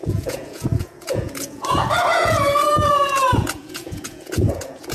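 A rooster crows once, a long call of about a second and a half in the middle that holds its pitch and drops at the end. Short soft knocks of a small knife slicing through an onion come before and after it.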